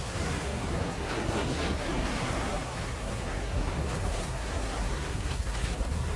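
Film sound of a hurricane: heavy rain and strong wind over rushing storm-surge flood water, with a deep low rumble underneath.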